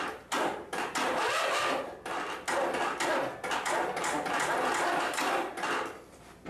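Briggs & Stratton lawn tractor engine failing to crank on the key: irregular knocking and rattling as the electric starter tries but cannot pull the engine through compression. The cause is intake valves set far too loose (about 12 to 13 thousandths instead of 4), so the camshaft compression release doesn't relieve compression.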